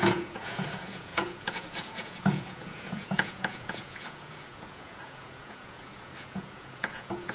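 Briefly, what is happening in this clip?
Pencil sketching on paper: faint, irregular scratchy strokes and light taps.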